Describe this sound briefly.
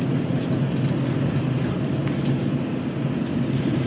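Cabin noise inside a moving highway bus: a steady rumble of engine and road.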